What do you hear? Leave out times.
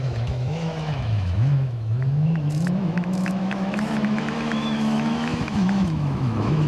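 A Yamaha side-by-side and other cross-country rally cars at full throttle on dirt tracks. The engines rise in pitch, drop at each gear change and rise again, over and over, across several edited passes.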